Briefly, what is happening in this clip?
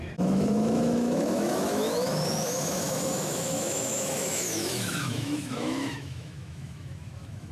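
Drag-race car engines running loud at the strip.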